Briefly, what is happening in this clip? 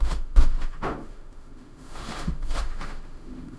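Handling noise from hands working at a counter: rustling and scraping.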